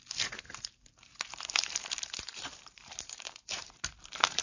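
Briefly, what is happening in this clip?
Purple slime packed with clear plastic fishbowl beads being squeezed and kneaded by hand: crunching, crackling bursts, one with each squeeze, with short pauses between.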